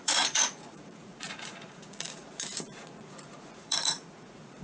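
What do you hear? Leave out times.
Irregular small clicks, taps and scrapes of hard plastic parts and screws as a plastic inline cord switch housing is unscrewed with a screwdriver, opened and its pieces set down and fitted together.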